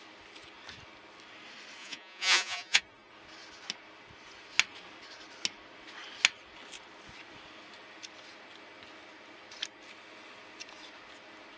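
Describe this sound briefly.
A bank of Kawasaki Z1000ST Mikuni carburetors worked by hand: the throttle linkage opening and snapping shut on its return spring, in scattered sharp metallic clicks with a few louder clattering bursts.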